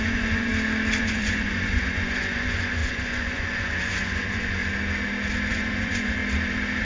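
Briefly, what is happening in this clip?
Yamaha snowmobile engine running at a steady cruising speed.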